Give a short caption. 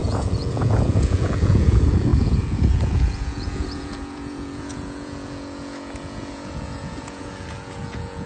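Battery-powered knapsack sprayer's electric pump running with a steady hum while it sprays.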